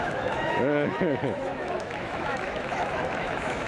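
Excited crowd of students chattering and shouting in a large arena, with one voice calling out over the babble about a second in.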